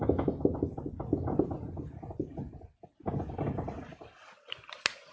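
Dry-erase marker writing on a whiteboard: a quick run of short scratchy strokes and taps, then a few sharp clicks near the end.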